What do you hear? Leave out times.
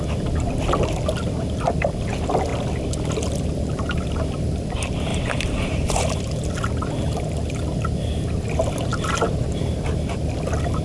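Steady low rumble aboard a small banka at sea, with water sloshing against the hull and scattered faint clicks.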